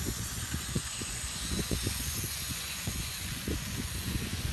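Long HO scale model train rolling past on plastic track: a steady low rumble with rapid, irregular clicking from the wheels, under an even high hiss.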